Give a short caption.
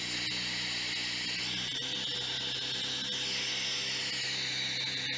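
The engine of a vintage Sullair portable air compressor is running.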